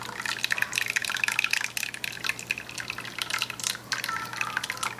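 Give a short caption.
Lye water poured in a steady stream down the shaft of a stick blender into a bowl of soap-making oils: a continuous splashing, trickling pour with small drips and clicks, beginning abruptly. This is the lye being added to the oils in cold-process soap making.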